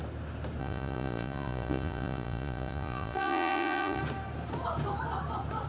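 Heritage train carriage running steadily along the track with a low noise from the wheels and running gear. About three seconds in, the locomotive gives one short toot, about a second long.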